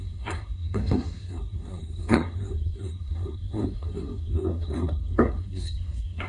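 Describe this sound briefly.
Irregular small clicks and knocks of a screwdriver working the screws of a metal diaphragm fuel pump, and of the pump body handled on a wooden workbench, over a steady low hum.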